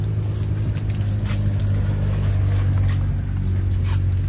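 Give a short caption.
A small engine running with a steady hum, while water pours and splashes.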